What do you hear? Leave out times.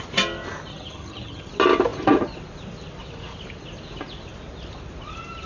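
Metal kitchenware clinking.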